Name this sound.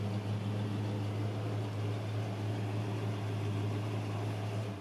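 truck engine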